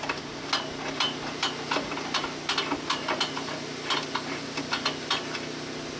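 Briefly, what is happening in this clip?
Ratchet wrench clicking in short irregular runs, with small metal ticks, as a bolt is worked loose inside a gas grill's metal firebox. A steady low hum runs underneath.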